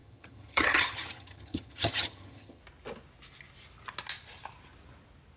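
A Label Me Lovely paper punch pressed through cardstock with a sharp crunching clunk about half a second in. Several softer paper rustles and clicks follow as the punched tag is handled, and there is a dull thump near the end.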